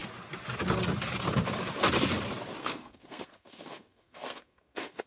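Footsteps crunching through old, crusted spring snow, a sharp crunch about every half second from about three seconds in. Before that comes a louder, continuous rushing noise.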